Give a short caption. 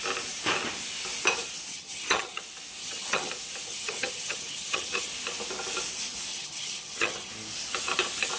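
Minced meat sizzling as it browns in a little oil in a nonstick frying pan, with a wooden spatula scraping and knocking against the pan again and again.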